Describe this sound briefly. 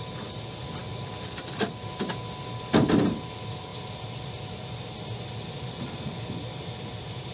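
Footfalls and bumps on a small boat's deck and hull as a man moves to the bow and works in the boat's hold.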